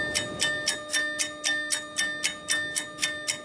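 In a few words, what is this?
clock ticking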